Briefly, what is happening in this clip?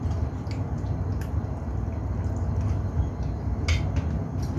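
Wooden chopsticks and a metal fork mixing marinated minced pork in a ceramic bowl: irregular clicks and taps of the utensils against the bowl with soft squishing of the meat, over a steady low hum.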